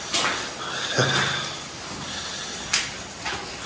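Heavy rain pouring outside, heard from inside a derelict building as a steady hiss, with a few faint knocks. It is absolutely bucketing it.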